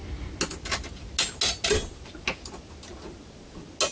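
Light clicks and taps from an airsoft gearbox and its small parts being handled during disassembly: a run of separate clicks over the first couple of seconds, then one more near the end.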